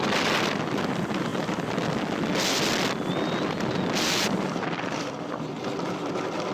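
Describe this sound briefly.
RC model Cessna under power, its motor and spinning propeller heard from a phone on the nose as a loud, even rushing noise, mostly propeller wash buffeting the microphone.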